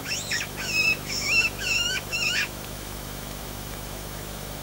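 A rapid run of high-pitched, squeaky squealing calls, each one bending up and down in pitch, stopping about two and a half seconds in.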